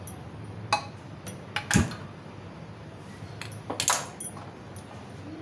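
Wooden spoon knocking and scraping against an aluminium pressure-cooker pot while mutton is stirred and fried in its masala. The knocks are irregular, the loudest about two seconds in and a quick cluster around four seconds.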